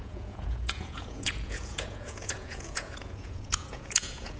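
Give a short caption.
Close-miked wet chewing of juicy peeled orange segments, with frequent sharp mouth clicks and smacks.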